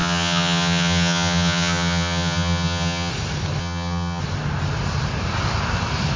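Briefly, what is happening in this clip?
Boeing P-8A Poseidon's two CFM56 turbofan jet engines rushing during its landing roll-out.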